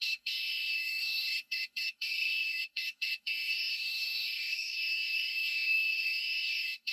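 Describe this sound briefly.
A small buzzer on an Arduino breadboard alarm clock sounds a loud, high-pitched alarm tone, broken again and again by clusters of rapid stutters.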